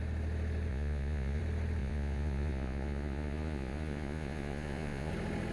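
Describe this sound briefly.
Lombardini LDW 1503 three-cylinder diesel of a ProTrac MT8 mini-tractor running steadily.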